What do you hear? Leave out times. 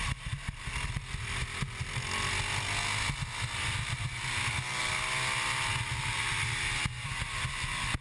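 Modified 196cc Honda GX200-based single-cylinder four-stroke kart engine at racing revs, its pitch rising on the straights and dropping back into the corners several times.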